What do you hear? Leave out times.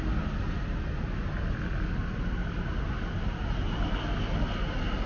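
Steady city road traffic: a continuous low rumble of vehicles passing on the street.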